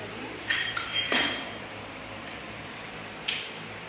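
Sharp metallic clinks of a barbell's spring clip collar and steel sleeve being handled, several spread over a few seconds, over a steady low hum.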